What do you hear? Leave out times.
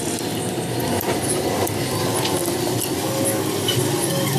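Scattered metallic clicks and clinks of hand tools and fittings being handled while the fuel hoses and pipes are refitted around a diesel high-pressure fuel pump, over a low steady hum.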